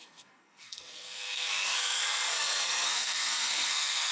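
Dremel rotary tool switching on about a second in, its high whine rising as it spins up, then running steadily, dipping slightly near the end. It is polishing the inside of a corroded brake caliper's cylinder bore so that the piston moves freely again.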